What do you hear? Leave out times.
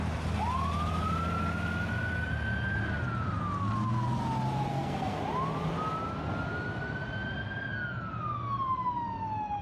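Ambulance pulling away with its engine noise building.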